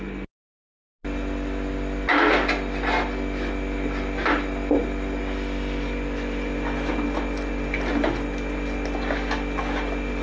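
A steady electrical hum with a few sharp knocks and clinks of steel kitchenware being handled, the loudest about two seconds in. All sound drops out briefly just under half a second in.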